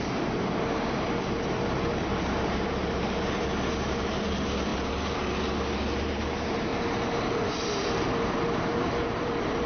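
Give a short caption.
Fire engine's diesel running loud in the station bay as the pumper pulls out.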